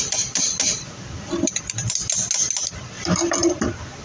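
Metal parts of a Subaru starter motor clicking and clinking as the solenoid is fitted onto the motor housing by hand, in three quick runs of sharp taps.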